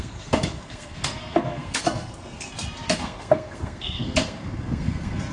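Butcher's cleaver chopping meat on a block: sharp, irregular knocks about two a second, over market noise.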